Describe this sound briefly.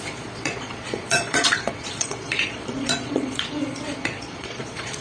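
Metal spoon and fork clinking and scraping against a glass bowl while stirring instant noodle soup, in scattered sharp clinks.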